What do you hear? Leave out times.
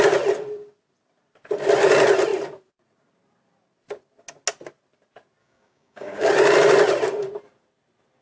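Domestic electric sewing machine stitching a sleeve seam in short runs.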